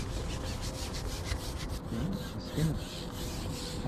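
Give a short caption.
A carbon fishing pole being shipped back while a hooked fish is played: its sections slide and rub with a rasping noise.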